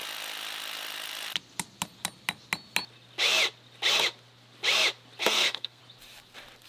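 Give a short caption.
Handheld electric wood planer running as it is pushed along a plank.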